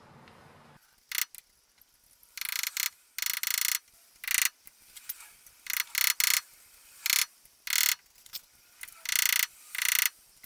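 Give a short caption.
Aerosol penetrating oil sprayed in short hissing bursts onto a rusty BMW E30 rear wheel hub. After a short pause, a screwdriver scrapes and picks in quick strokes at the rusted hub centre and axle nut.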